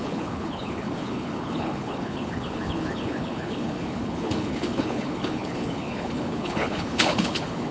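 A small bird gives a quick series of short chirps about a second in, over a faint outdoor background. Later, dry leaves and twigs rustle and crackle in clusters as a dog runs across the leaf litter, loudest near the end.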